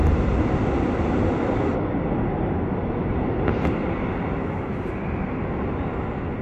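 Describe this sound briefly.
Seoul Metro Line 3 train passing through an underground station without stopping, heard from the platform behind screen doors: a heavy, steady rumble of wheels on track.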